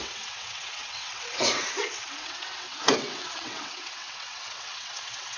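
Chowmein noodles sizzling in a metal pan as they are stir-fried, with a perforated metal spatula stirring through them. The spatula knocks against the pan twice, about one and a half and three seconds in, the second knock the louder.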